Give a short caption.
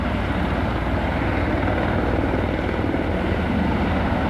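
Airbus EC130B4 helicopter running on the ground with its main rotor turning, a steady turbine and rotor sound from its Arriel 2B1 turboshaft and Fenestron tail fan.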